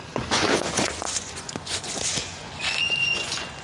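Irregular footsteps on a grassy lawn with rustling and handling noise, strongest in the first second and a half. A faint short high tone sounds about three seconds in.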